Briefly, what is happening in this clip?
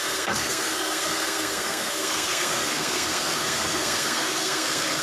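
Electric drum drain-cleaning machine running steadily while its spring cable works in a blocked bathroom floor drain, over water from a hose splashing onto the tile floor. The combined sound is a loud, even hiss with a faint hum underneath.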